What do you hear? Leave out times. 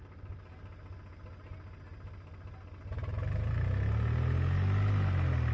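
Swaraj 735 FE tractor's three-cylinder diesel engine idling.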